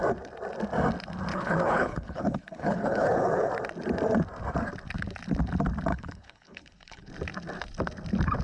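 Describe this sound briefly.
Muffled water sloshing and gurgling picked up by an underwater camera as it moves through the water, rising and falling in uneven surges.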